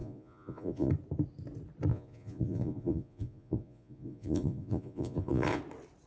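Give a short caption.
Light metallic clicks and knocks from small engine parts and a pair of scissors being handled, including snips as a plastic cable tie around a chainsaw piston and cylinder is cut.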